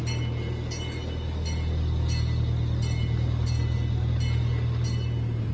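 Miniature park train No. 382 running with a steady low drone from its locomotive. Regular, evenly spaced clicks come from the wheels passing over rail joints.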